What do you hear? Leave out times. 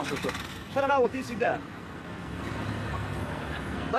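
Street traffic, with a low, steady vehicle engine hum.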